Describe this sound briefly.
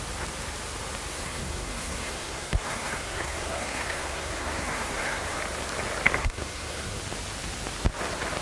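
Horses' hoofbeats on dry ground.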